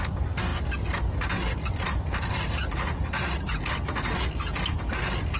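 Playground spring rider creaking and clinking in irregular short clicks as a child rocks on it, over a steady low rumble.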